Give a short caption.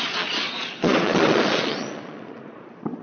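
Fireworks going off.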